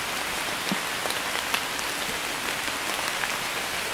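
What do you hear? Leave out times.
Light rain (drizzle) falling steadily: an even hiss with many single drops tapping sharply at irregular moments.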